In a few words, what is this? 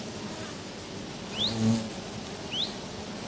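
bird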